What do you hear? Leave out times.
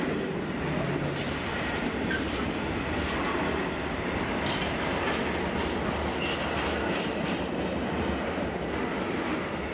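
Freight train of covered bogie wagons running past at speed: a steady, loud noise of steel wheels on the rails.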